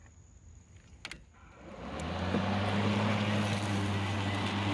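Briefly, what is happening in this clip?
Craftsman V60 21-inch cordless electric lawn mower starting.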